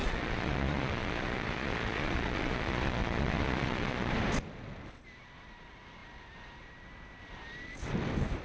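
Airflow rushing over the microphone of a camera mounted on a Parkzone Radian RC glider in flight. The rushing is loud for about five seconds, then drops suddenly to a quieter hiss. A thin steady whine runs through the quieter stretch for a couple of seconds, and a brief gust follows.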